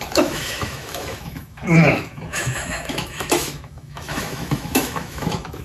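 A person's laughter and short murmured vocal sounds without clear words, the loudest about one and a half seconds in, with a few light clicks.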